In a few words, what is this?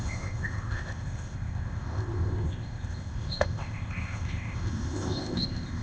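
bumblebee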